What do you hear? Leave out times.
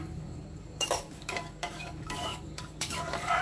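A long metal spoon stirring rice, water and onions in a pressure cooker pot, sloshing and scraping against the pot in repeated strokes, with a few sharp clinks of metal on metal.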